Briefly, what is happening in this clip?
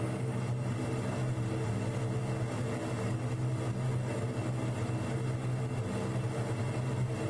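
Large ducted fan on an evaporative water-recovery test rig running steadily: an even drone with a strong low hum and fainter steady tones above it.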